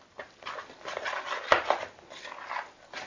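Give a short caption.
A spoon stirring and scraping a minced pike and flour dough in a mixing bowl, with a rapid run of clicks and taps of the spoon against the bowl.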